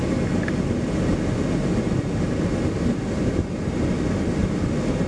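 Steady low rumble inside a vehicle's cabin, engine and road noise with no break or change.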